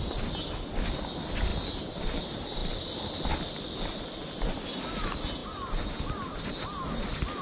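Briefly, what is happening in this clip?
Steady high-pitched chorus of cicadas with pulsing insect calls, over soft footsteps of a person walking.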